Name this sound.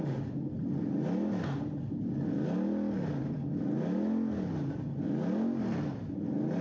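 car engine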